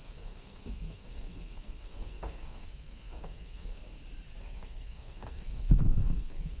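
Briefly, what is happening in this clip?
A steady, high-pitched chorus of summer cicadas in the surrounding woods.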